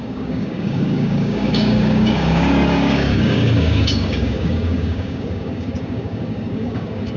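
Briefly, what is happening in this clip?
A motor vehicle passing on the street.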